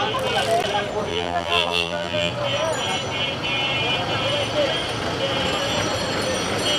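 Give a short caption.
Voices chattering over street traffic noise, with the steady hum of a spinning cotton candy machine underneath.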